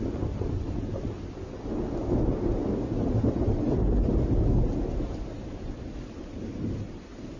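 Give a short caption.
Low rumbling storm noise that swells and fades in surges.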